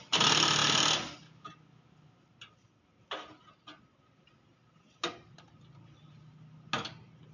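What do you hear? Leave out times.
Impact wrench running in about five short bursts as it drives the bolts that hold an air-conditioner outdoor unit to its wall bracket, with small clinks and knocks of tools and metal parts between the bursts.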